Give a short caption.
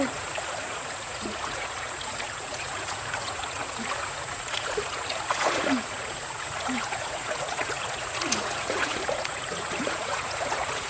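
A river stream flowing over rocks, with trickling and small splashes as water pours from the bamboo buckets of a turning water wheel. A steady, high-pitched insect buzz sounds over it all.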